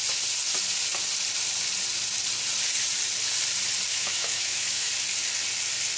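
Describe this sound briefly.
Tikka-marinated chicken drumsticks sizzling in a little hot oil in a kadhai: a steady frying hiss with a few faint pops.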